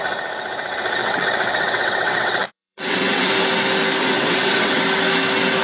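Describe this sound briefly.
Milling machine cutting a hole in a brass boiler flange for a heater element, a steady machining whine with the grind of chips coming off the cutter.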